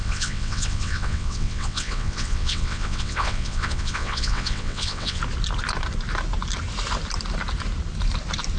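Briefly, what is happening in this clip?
Raccoons chewing and crunching shelled peanuts, with a continual irregular patter of small clicks and crackles as nuts are picked up and bitten, over a steady low hum.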